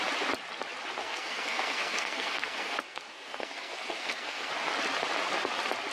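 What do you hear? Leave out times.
Steady rain falling, its level swelling and easing, with many sharp drops ticking close by.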